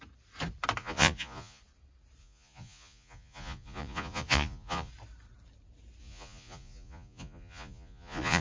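Metal radio removal keys clinking in the hand and clicking as they are pushed into the slots of a Volkswagen factory radio, the RNS MCD head unit. Scattered short clicks and knocks come in three small bunches.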